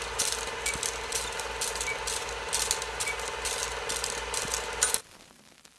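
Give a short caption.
Film projector running, a rapid clatter of clicks over a steady hum.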